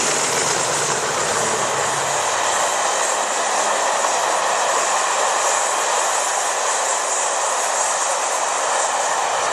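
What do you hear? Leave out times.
English Electric Class 40 diesel locomotive 40145 approaching and running past with its train of coaches.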